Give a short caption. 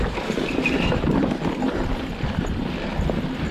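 Mountain bike riding down a rough dirt trail, heard from a camera on the rider: a steady rush of tyre and rolling noise with the bike rattling over bumps.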